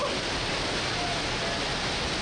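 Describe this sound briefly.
Waterfall close by: a loud, steady rush of falling water.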